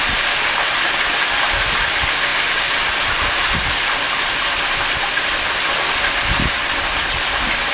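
Flour-dredged pork chops frying in hot oil in a skillet: a steady sizzle.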